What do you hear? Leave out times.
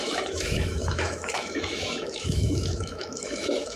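A wooden spatula stirring thick, saucy curry in a non-stick pan: irregular wet sloshing and squelching, with light ticks and knocks of the spatula against the pan.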